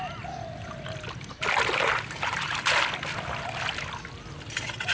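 Splashing and sloshing of hands in shallow, muddy flooded-field water, in two loud bursts about one and a half seconds and three seconds in.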